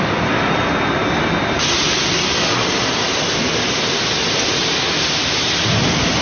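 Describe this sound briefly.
Forging shop machinery running steadily.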